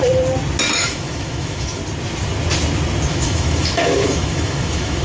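Dishes and cookware clinking and knocking: three separate clatters, one near the start, another about half a second in and the last near the end, over a steady low hum.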